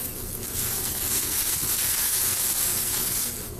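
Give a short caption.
Thin plastic bag crinkling and rustling in irregular bursts as a cat moves its head around inside it.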